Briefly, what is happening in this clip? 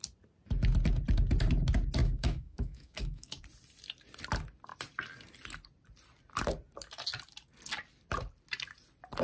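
Clear slime being stretched, pressed and squeezed by hand, giving a rapid run of sticky clicks and little pops of trapped air.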